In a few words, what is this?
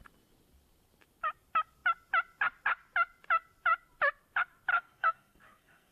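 turkey call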